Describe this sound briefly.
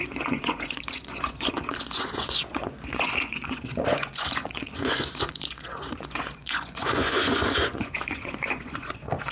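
Close-miked slurping and chewing of wide, flat glass noodles coated in spicy tteokbokki sauce: wet mouth sounds throughout, with several loud slurps.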